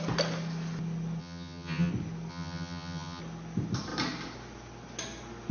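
Ice cubes scooped into a plastic cup, clinking a few times near the start, then milk poured from a carton over the ice, with several soft knocks as the carton and cup are handled. A steady low hum runs underneath.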